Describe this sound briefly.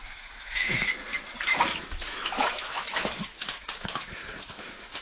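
A freshly landed trout flopping and thrashing on wet, slushy ice and snow beside the fishing hole, grabbed at by a gloved hand. It makes a run of irregular wet slaps, splashes and scrapes.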